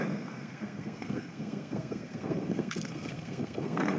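Pickup truck towing a parade float passing at walking pace, its engine and tyres a low steady rumble, with wind buffeting the microphone and a few knocks from handling, the clearest at the start and about three and four seconds in.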